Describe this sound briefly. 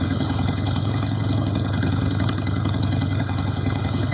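The 88-cubic-inch fuel-injected Twin Cam V-twin of a 2001 Harley-Davidson Softail Night Train idles steadily as it warms up from a cold start.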